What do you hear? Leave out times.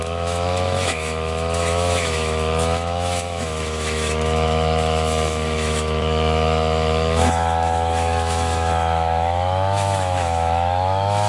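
Ryu backpack brush cutter engine running at high speed while cutting thick, tall grass.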